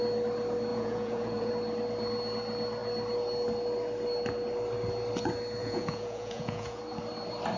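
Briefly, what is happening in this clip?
Vacuum cleaner running steadily through a hose and round brush attachment, a constant hum with a thin high whine over its rushing air.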